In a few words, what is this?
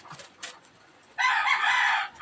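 rooster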